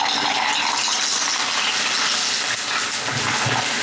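Prawn crackers deep-frying in very hot oil in a wok: a steady sizzle as the crackers puff up.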